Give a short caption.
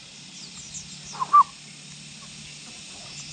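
A bird calling in quick runs of short hoot-like notes.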